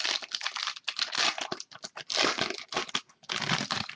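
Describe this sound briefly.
A trading-card pack being opened by hand.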